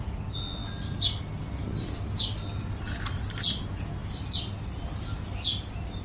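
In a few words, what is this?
bird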